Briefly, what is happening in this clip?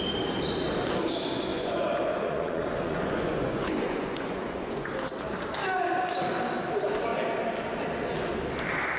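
Table tennis rallies: the plastic ball clicking off the rackets and the table again and again, over voices and crowd noise echoing in a large sports hall.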